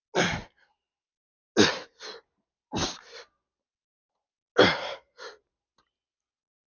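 A weightlifter's short, forceful breaths out, four of them one to two seconds apart, one with each rep of a heavy incline dumbbell press with 80-pound dumbbells.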